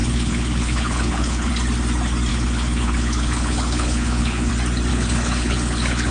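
Steady electric hum of an aquaponic system's pumps running, with water trickling and bubbling through the tank and grow beds.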